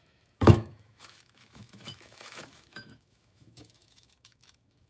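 A heavy solid brass bar set down on a workbench with one loud thunk about half a second in, followed by the crinkling of plastic wrapping film and a few light clinks of brass stock being handled.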